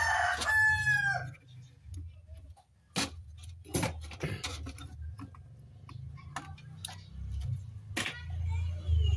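A rooster crows once, a long call of about a second and a half, right at the start. After it come a few sharp clicks and taps of hand tools over a steady low hum.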